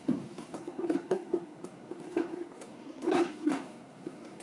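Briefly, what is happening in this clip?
Coins in a money box.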